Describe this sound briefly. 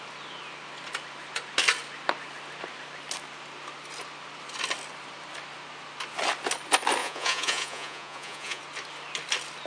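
Irregular metallic clicks and clinks of a bicycle frame and its parts being handled as the saddle and seatpost are worked loose. The clinks come in a few quick clusters, over a faint steady low hum.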